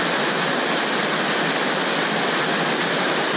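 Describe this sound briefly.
Whitewater rapids rushing steadily around a kayak, heard close at water level.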